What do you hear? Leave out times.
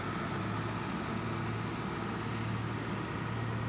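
Massey Ferguson 385 tractor's diesel engine running steadily under load, driving a straw reaper (chopper machine) that cuts and chops wheat stubble, the engine's low hum and the machine's whir blending in one continuous sound.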